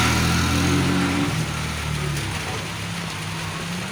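Small step-through motorcycle engine pulling away, steadily getting quieter as the bike rides off.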